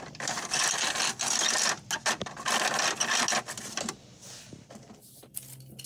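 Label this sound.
toy truck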